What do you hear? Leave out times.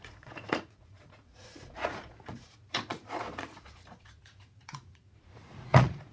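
Scattered knocks, taps and thuds of small objects being handled while someone rummages for a guitar tuner.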